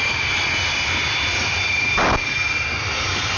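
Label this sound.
jet engine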